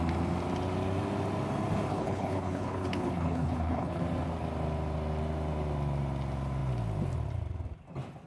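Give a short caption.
Timberjack 225 cable skidder's diesel engine running under load as the machine drives through the woods.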